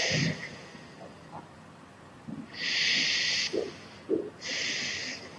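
A man taking slow, deep belly breaths: three long breath sounds, one at the start, one about two and a half seconds in and one about four and a half seconds in, each under a second, with quiet in between.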